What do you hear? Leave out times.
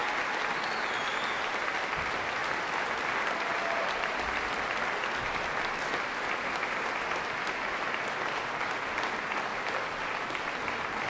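Large concert-hall audience applauding steadily at the close of an orchestral performance, with a few short cheers rising above the clapping.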